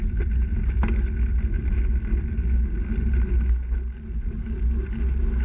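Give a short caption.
Steady low rumble of wind buffeting the microphone and a handbike's tyres rolling on asphalt, heard from a camera mounted low on the moving handbike.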